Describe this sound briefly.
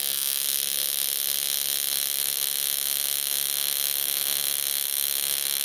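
AC TIG welding arc on aluminum pipe.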